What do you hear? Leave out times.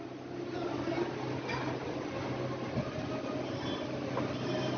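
Wheel-repair lathe running with a steady motor hum and light metallic rattling while an alloy rim is mounted on it.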